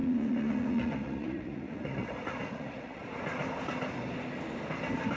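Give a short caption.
Freight train of container and tank-container flat wagons rolling past close by: a steady rumble of steel wheels on rail with a rhythmic clickety-clack as the wheelsets pass, and a humming tone that comes and goes.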